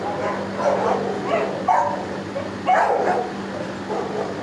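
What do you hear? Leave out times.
Many shelter dogs barking, yipping and whining together in the kennels, overlapping without a break, over a steady low hum.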